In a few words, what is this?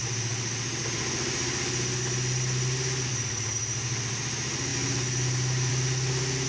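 car engine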